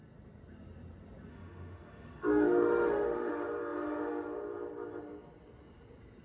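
Locomotive air horn sounding one long chord blast of about three seconds, starting about two seconds in and cutting off cleanly, over the rising rumble of an approaching train.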